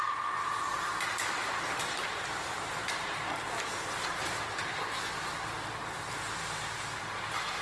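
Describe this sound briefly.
Ice hockey play on a rink: a steady scraping hiss of skates on the ice, with scattered sharp clacks of sticks and puck.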